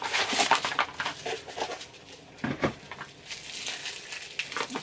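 Packing wrap crinkling and rustling as a small parcel is unwrapped by hand, busiest in the first two seconds, with a few sharp crackles a little before the three-second mark.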